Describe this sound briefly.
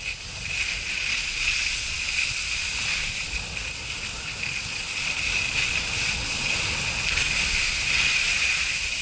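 Skis hissing steadily as they slide over snow, with wind buffeting the camera's microphone as a low rumble that swells and fades.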